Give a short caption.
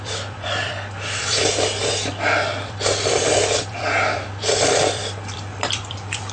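Cup-ramen noodles being slurped from chopsticks.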